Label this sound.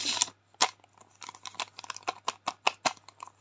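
candy wrapper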